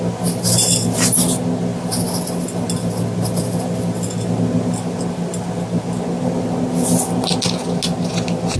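Roasted sesame seeds sprinkled onto a ceramic plate of broccoli and shrimp, landing with light patters in a few short bursts.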